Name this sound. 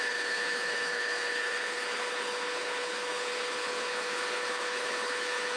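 cooling fan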